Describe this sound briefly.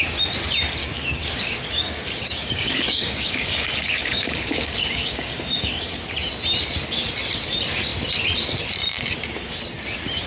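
Outdoor ambience with small birds chirping in the background throughout, and a few light clicks or knocks here and there from handling.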